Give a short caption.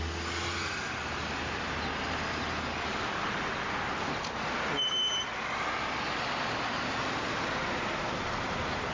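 City road traffic heard from a moving car with an open window: a steady rush of tyre and engine noise.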